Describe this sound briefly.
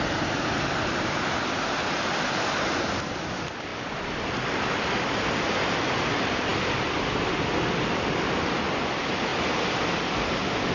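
Waves breaking on a sandy beach.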